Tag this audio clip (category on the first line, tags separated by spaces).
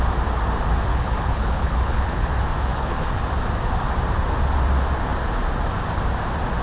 Soundscapes > Nature
phenological-recording field-recording alice-holt-forest soundscape nature meadow raspberry-pi natural-soundscape